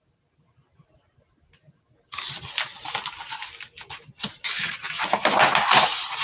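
Paper rustling and crackling as a picture book's page is turned and the book is handled close to the microphone, starting about two seconds in.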